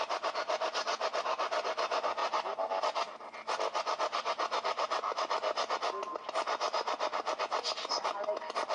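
Spirit box sweeping through radio stations: loud static chopped into fast, even pulses, about nine a second, with a brief dip about three and a half seconds in.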